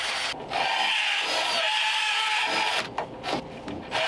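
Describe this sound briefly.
Die grinder spinning a long carbide burr, cutting out the last of a rusted-in steel stud from a tapered shock mount.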